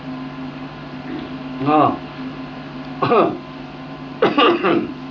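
A man's voice in three short, broken-off utterances over a steady low electrical hum.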